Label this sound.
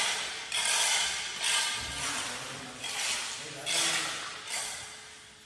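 trowel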